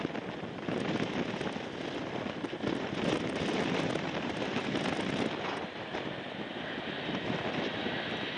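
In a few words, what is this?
jet engine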